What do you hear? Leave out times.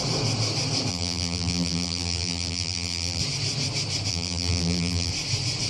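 A steady, high-pitched chorus of insects singing without pause, over a low, uneven rumble.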